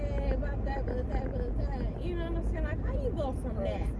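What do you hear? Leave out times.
Women's voices talking and laughing indistinctly over the steady low rumble of a car, heard inside the cabin.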